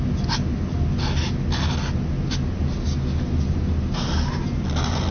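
Felt-tip marker drawing on a paper cup: a run of short, scratchy strokes, some quick and some drawn out, as small leaves are added beside swirled flowers. A steady low hum runs underneath.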